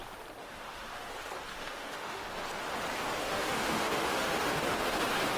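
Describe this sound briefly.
Sea waves breaking and washing up on a beach.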